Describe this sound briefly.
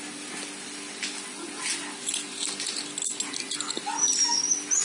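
Paralysed puppy dragging himself on his front legs across a parquet floor: scattered clicks and scrapes of claws and nappy on the wood.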